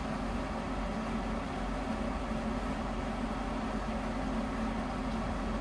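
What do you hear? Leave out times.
Engines of tree-removal machinery running steadily.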